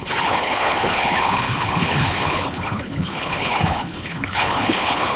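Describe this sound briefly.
Hand swishing rice grains in water in a stainless steel bowl as the rice is washed.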